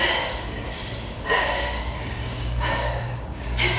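Heavy, gasping breaths of a person winded from a hard round of exercise, four breaths in a row about a second and a half apart.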